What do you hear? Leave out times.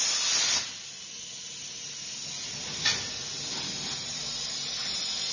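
Hypertherm MAX100 plasma arc on a Farley Elf CNC table cutting steel plate.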